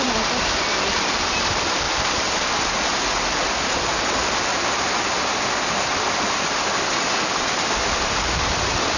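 Small mountain stream cascading over rock ledges as a waterfall: a steady, even rush of falling water.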